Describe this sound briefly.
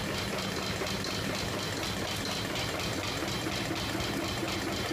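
Homemade magnet crank machine running, a small electric motor turning its heavy flywheel and magnet-tipped crank arm, with a steady whir and fast, even mechanical ticking.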